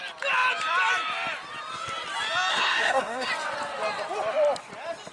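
Several people shouting and yelling at once, loud and overlapping, as a ball carrier breaks through the defence and is tackled.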